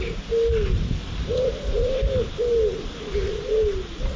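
A dove cooing, repeating a three-note phrase with a longer middle note, over a low rumble.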